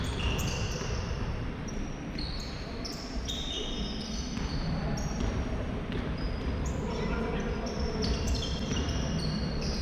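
Basketball game on an indoor court: sneakers squeak on the floor again and again, the ball bounces, and players' voices call out in the hall.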